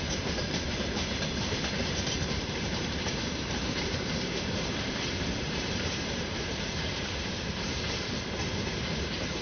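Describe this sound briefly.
Freight train of open gondola wagons rolling past at a steady pace, the wheels clattering continuously over the rail joints.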